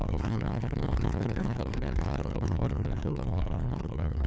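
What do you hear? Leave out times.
Wind noise rushing over the microphone of a camera on a Zero FX electric motorcycle ridden at speed, up to about 135 km/h.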